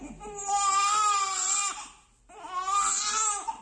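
Newborn baby crying: two long wailing cries, the second starting a little past halfway.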